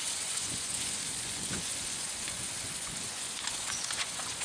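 A pan of kidneys, bacon and vegetables sizzling on an open wood fire after a splash of water, a steady hiss. A quick run of sharp clicks comes about three and a half seconds in.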